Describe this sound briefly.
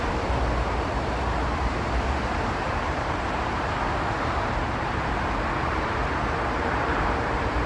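Steady outdoor background rumble with a broad hiss, much like distant traffic, heaviest in the low end and unchanging throughout.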